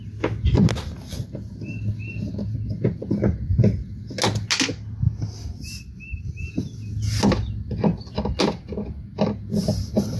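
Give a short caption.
Scattered clicks and knocks of a hand screwdriver and hands working out the screws that hold the old charging receptacle in a golf cart's plastic body panel.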